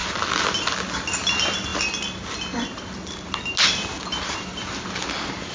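A cloth nappy's plastic press-stud popper snapping shut with a sharp click a little under three and a half seconds in, a fainter click just before it, and soft fabric handling around them.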